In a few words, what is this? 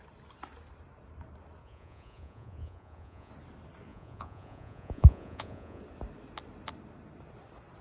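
clicks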